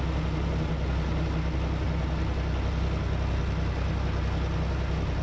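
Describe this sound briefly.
UTB Universal 445 DT tractor's four-cylinder diesel engine running steadily, heard loud from the driver's seat while the tractor works a rotary tiller through garden soil.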